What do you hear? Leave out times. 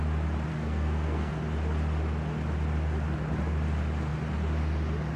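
Boat under way.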